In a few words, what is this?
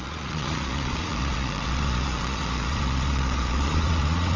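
tractor engine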